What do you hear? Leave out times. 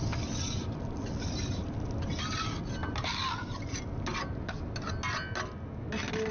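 Metal serving tongs and spoons clinking and scraping against steel buffet pans as food is dished onto a plate, in scattered clicks and clatter over a steady low kitchen hum.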